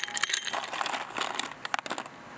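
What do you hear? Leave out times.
Ice cubes dropped by hand into a tall cut-glass tumbler, clattering and clinking against the glass and each other in several separate bursts.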